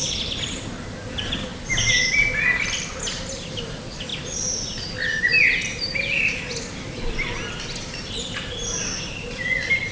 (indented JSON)
{
  "title": "tondatei.de: oberbergen, kaiserstuhl, vogelatmo - oberbergen, kaiserstuhl, vogelatmo",
  "date": "2010-04-05 06:09:00",
  "latitude": "48.10",
  "longitude": "7.66",
  "altitude": "250",
  "timezone": "Europe/Berlin"
}